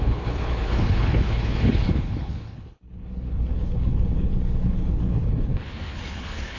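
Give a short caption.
Daihatsu Hijet kei truck's small three-cylinder engine running as the truck drives along, with a steady low rumble and tyre noise.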